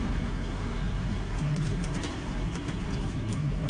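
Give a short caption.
Hand-held metal tube squeezer clicking as it is worked along a tube of tomato-paprika paste, a handful of sharp clicks over a steady low hum.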